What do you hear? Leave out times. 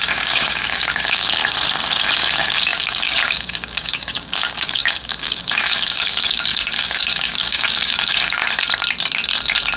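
Butter sizzling and crackling in a saucepan as it is cooked to brown butter, its water spitting off in a dense crackle.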